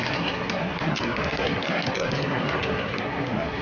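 Plastic snack wrapper crinkling and crackling in irregular small clicks as it is opened, over steady outdoor street background noise.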